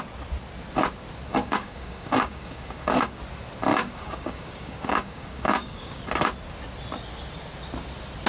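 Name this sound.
knife chopping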